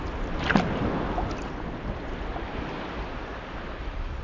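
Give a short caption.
Water splashing and lapping around a kayak as it is paddled along the shore, with wind rumbling on the microphone.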